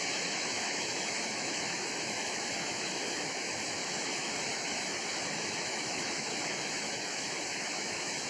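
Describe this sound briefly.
Heavy rain pouring down in a storm: a steady, loud rushing hiss.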